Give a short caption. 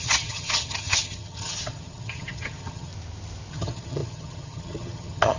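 Ground black pepper being shaken out of its container over a pot of frying onions.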